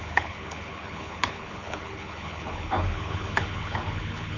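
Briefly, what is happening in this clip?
Irregular small clicks and taps of a screwdriver working against the plastic housing and parts of a Zelmer Solaris Twix vacuum cleaner, a few sharper than the rest, over a steady low hum.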